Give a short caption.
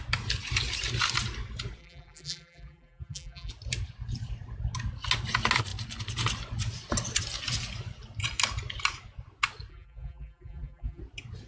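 Small clicks, taps and scraping from a precision screwdriver working screws inside an opened MacBook Pro A1502, mixed with rustle from gloved hands. It comes in several short bouts with a few sharper clicks.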